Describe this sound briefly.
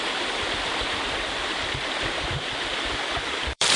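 Steady, even rushing of running water from a stream, starting and stopping abruptly.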